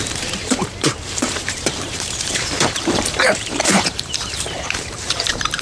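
Brief wordless vocal squeals and grunts, with scattered short clicks and rustles; the loudest cries come around the middle.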